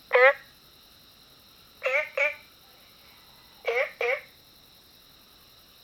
Frogs chirping, Ecological pool, Early morning, Chicken sounds
Zoom H2n MS+XY
Puli Township, Nantou County, Taiwan, 11 June